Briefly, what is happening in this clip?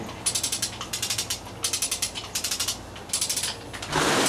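Several short runs of rapid, ratchet-like mechanical clicking.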